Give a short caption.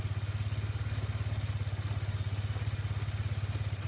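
Farm vehicle's engine running steadily at low speed, a deep, evenly pulsing hum.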